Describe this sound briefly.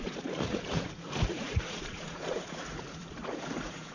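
Shallow creek water sloshing and trickling, with irregular small knocks and splashes.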